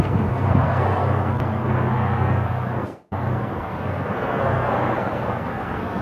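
Outdoor street ambience: a steady rumble of wind on the phone's microphone mixed with traffic noise, dropping out for a split second a little past the middle.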